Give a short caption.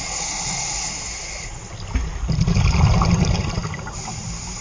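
Scuba diver's breathing through a regulator, heard underwater.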